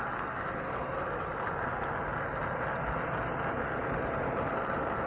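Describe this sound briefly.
O scale model train rolling along its track, heard from a camera riding in its front gondola car.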